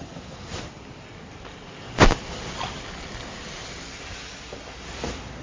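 Water running at the kitchen sink fades out just after the start, then a single sharp knock about two seconds in, likely kitchenware being set down or tapped, over faint clatter.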